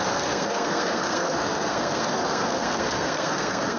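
Water of a stepped cascade fountain rushing and splashing over its steps, a steady even noise.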